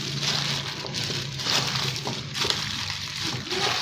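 Shredded chicken and herbs being tossed by a hand in a plastic glove in a stainless steel bowl: rustling and crinkling of the glove and leaves in repeated strokes, over a low steady hum.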